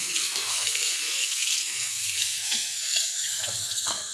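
Chopped tomatoes with ginger and garlic paste sizzling in hot oil in a large steel kadai, a steady hiss, while a flat metal spatula stirs and scrapes across the pan.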